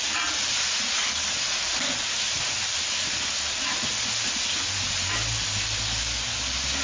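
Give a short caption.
Peach slices sizzling steadily on a hot steel fire-plate griddle, with a metal spatula scraping and clicking against the plate a few times.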